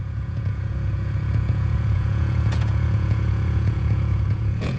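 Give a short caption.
Small single-cylinder four-stroke dirt bike engines: one idling steadily.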